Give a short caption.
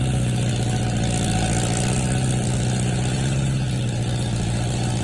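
International 544 tractor's engine running steadily while tilling the garden, slowly fading as the tractor works away across the field.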